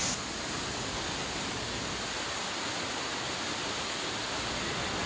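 Whitewater rapid rushing loud and steady: the even, unbroken noise of heavy river water pouring over and around boulders.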